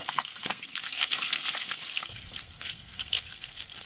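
Water poured from a plastic bucket splashing and trickling over a skinned crocodile carcass on banana leaves as it is rinsed by hand. A low rumble joins about two and a half seconds in.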